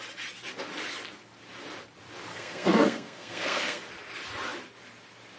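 Outdoorsman Lab ultralight inflatable sleeping pad rustling under a person as she rolls from her back onto her side on it, in several swells, the loudest about two and a half seconds in.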